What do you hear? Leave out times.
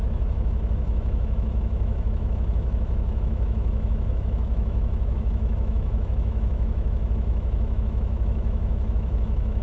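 Heavy truck's diesel engine idling steadily in the cab while the air compressor builds brake-system pressure.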